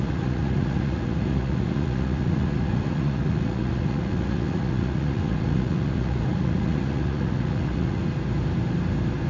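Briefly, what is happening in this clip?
Steady low rumble and hum of a ship's running machinery, with faint constant tones above it.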